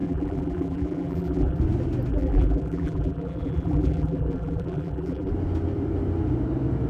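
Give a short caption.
Iveco Crossway LE city bus's diesel engine idling steadily while the bus stands still, with people's voices around it.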